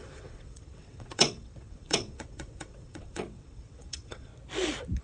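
Makeup being handled: several short plastic clicks and taps, two of them louder, then a brief louder rustle near the end.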